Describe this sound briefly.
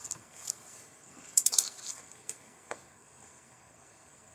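Click-type torque wrench with a ratchet head tightening cylinder head bolts in sequence to torque.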